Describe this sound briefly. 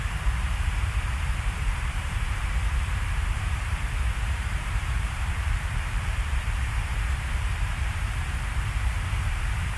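Steady, unchanging rain-like noise ambience, a hiss over a deep rumble, with no pauses or separate sounds.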